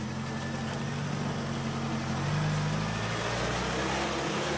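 UAZ-469 off-road vehicle's engine running at low revs as it crawls close past over rough ground. The revs rise briefly about halfway through, then settle back.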